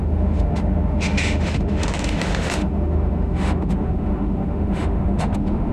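Paper rustling in short bursts as a notebook sheet is handled and turned to a blank page, over a steady low electrical hum.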